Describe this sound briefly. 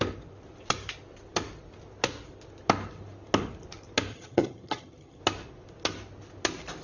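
Repeated hammer blows on a small axe with a long wooden handle, driving the head and haft together against a stump.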